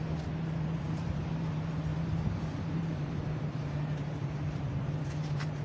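A steady low mechanical hum, like an engine running at a distance, with a few faint clicks.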